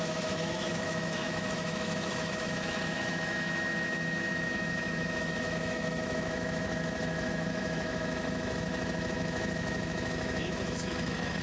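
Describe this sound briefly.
Helicopter turbine engine and rotor heard from inside the cabin during lift-off and climb.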